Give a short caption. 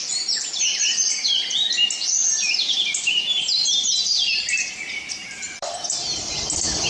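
Dense chorus of small songbirds chirping and singing, many birds overlapping.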